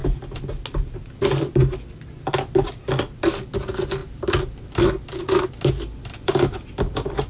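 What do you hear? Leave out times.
Jigsaw puzzle pieces with a 3D-effect finish being sifted, picked up and pressed into place in a puzzle tray: an irregular run of light clicks, taps and scratches over a low steady hum.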